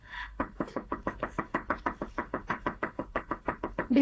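Rapid, evenly spaced knocking at a door, about eight knocks a second, starting about half a second in: someone at the door.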